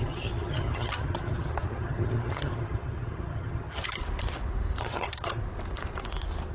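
Low steady rumble inside a car cabin, with scattered clicks and rustles from a phone being handled while filming.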